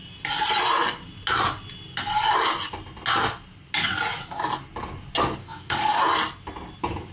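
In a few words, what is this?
spoon stirring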